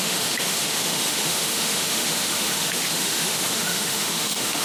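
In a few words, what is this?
water and birds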